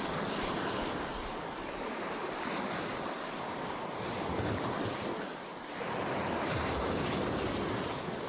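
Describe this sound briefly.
Small sea waves breaking and washing up a sand-and-pebble beach.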